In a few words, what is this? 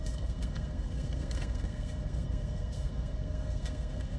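background rumble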